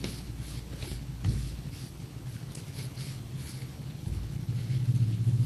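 Wooden rolling pin rolling pizza dough out on a floured wooden board: faint soft rubbing with a few light knocks. A low hum grows louder in the last couple of seconds.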